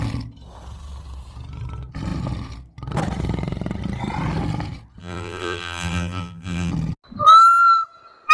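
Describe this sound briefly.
A sequence of animal calls. First a fallow deer buck gives a few short, pulsed, low groans.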